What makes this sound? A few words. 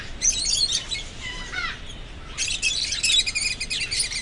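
parrot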